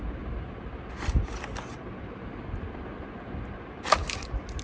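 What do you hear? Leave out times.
Cardboard box and plastic packaging being handled during unboxing: scattered rustles, crinkles and light clicks as parts are lifted out, including a controller in a plastic bag.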